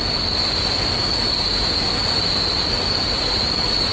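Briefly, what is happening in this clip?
Field crickets and other grass insects trilling steadily in a continuous chorus over an even hiss.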